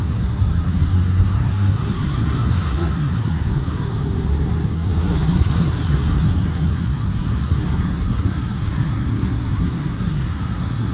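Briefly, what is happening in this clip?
Many motorcycles riding past in a continuous stream, their engines making a steady drone.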